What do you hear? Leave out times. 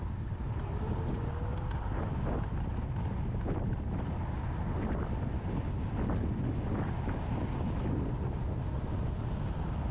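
Wind buffeting the microphone of a rider on a Segway GT2 electric scooter, a steady low rumble with a few faint rising whines.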